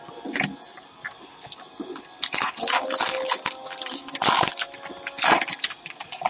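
Wrapper of a 2015 Gypsy Queen baseball card pack being torn open and crinkled by hand. It makes a run of sharp crackles starting about two seconds in, loudest twice in the second half.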